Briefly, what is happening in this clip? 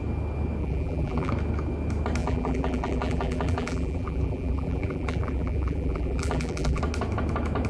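Rapid clicking of the keys of a Casio fx-96SG PLUS scientific calculator as the DEL key is pressed over and over, deleting characters from the entry. The presses come in three quick runs with short pauses between.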